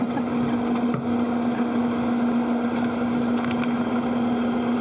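Steady running of spacecraft cabin ventilation fans: a constant hum with a hiss over it, and a light knock about a second in.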